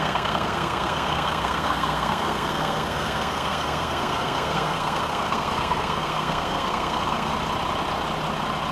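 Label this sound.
truck engine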